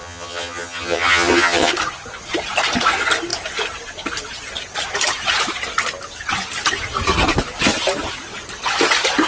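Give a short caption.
Shallow muddy water sloshing and splashing in irregular bursts as a person wades through it, churning it with the feet and hands.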